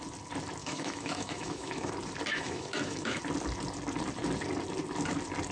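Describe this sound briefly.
Metal spoon stirring a meat and onion sauce in a clay tagine.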